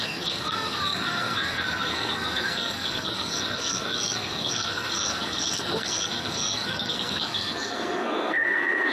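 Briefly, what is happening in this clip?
Rainforest ambience: a steady high insect drone with a few low bird notes.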